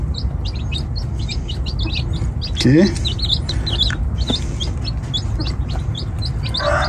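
Young chicks peeping, many short high peeps overlapping. Near the end a longer chicken call.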